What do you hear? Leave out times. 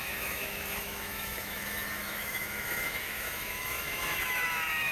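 RC model airplane's motor heard from the ground.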